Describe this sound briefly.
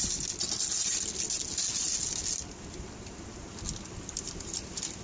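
Snail shells clicking and rattling against each other as hands rummage through a heap of snails.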